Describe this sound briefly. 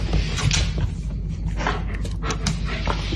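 A large dog moving about on a wood floor and handling a rubber ball toy, giving scattered light taps and knocks.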